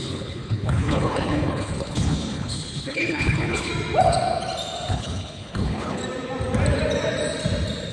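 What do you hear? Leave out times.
A basketball bouncing on a sports-hall floor in repeated knocks, with players' voices calling across the echoing hall during a game.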